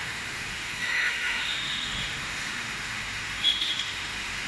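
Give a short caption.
Steady city traffic hiss with several short vehicle horn toots.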